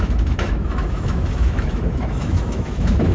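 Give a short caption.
Sailboat under way in strong, gusty wind.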